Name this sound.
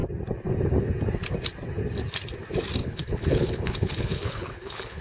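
wind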